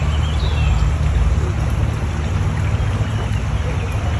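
Shallow creek water flowing steadily over rocks.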